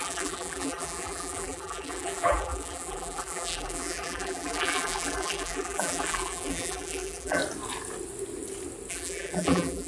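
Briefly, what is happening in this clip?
Steady watery rushing, with scattered sharp knocks and clinks of pots and utensils.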